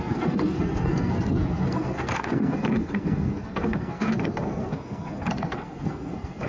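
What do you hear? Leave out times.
LiuGong crawler excavator's diesel engine running under load while the boom and bucket are worked, with a few short knocks here and there.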